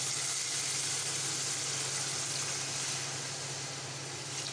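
Water poured from a glass into a cooking pot of fried chickpea masala, splashing into the curry, over a steady low hum.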